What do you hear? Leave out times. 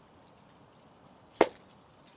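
A kitchen knife knocks on a wooden chopping block as raw beef is cut, in irregular single sharp knocks.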